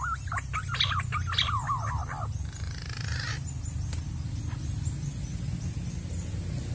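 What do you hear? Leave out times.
A bird calling: two rising whistled notes.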